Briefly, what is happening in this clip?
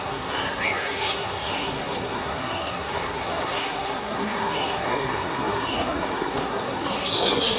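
Birds chirping: short chirps repeat throughout.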